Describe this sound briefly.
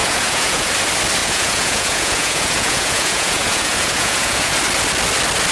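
Steady rushing noise of jet fighters in flight, an even, unchanging rush with no rise or fall in pitch.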